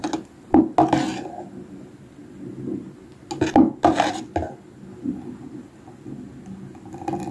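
A metal spoon knocking and scraping against the sides of a plastic blender beaker as thick homemade mayonnaise is stirred and scooped up: a few separate clinks, with a cluster of them about three and a half seconds in.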